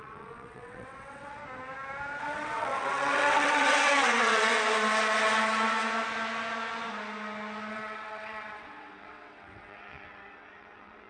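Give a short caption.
MotoGP racing motorcycle's four-stroke four-cylinder engine at high revs as the bike passes.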